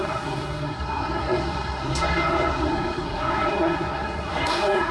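A long, steady droning tone with many overtones, a low rumble beneath it and a couple of faint clicks.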